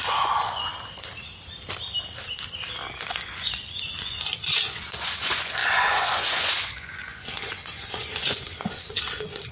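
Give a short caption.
Scattered knocks, clinks and scraping as a cast-iron Dutch oven is settled into campfire coals and coals are piled on its lid.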